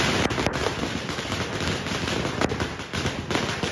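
Firecrackers going off in a rapid, continuous crackle of sharp bangs, with louder cracks standing out every so often.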